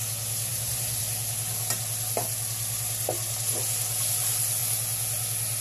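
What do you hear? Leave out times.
Raw chicken pieces sizzling as they sear in rendered chicken fat in a pot, stirred with a ladle.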